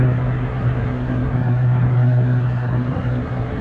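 A steady low mechanical hum over an even low rumble.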